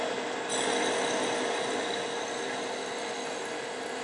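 Wood lathe running while a long 5/32-inch drill bit, held and pushed in by hand, bores into a spinning wooden pen blank: a steady cutting and rubbing noise over the lathe's constant hum.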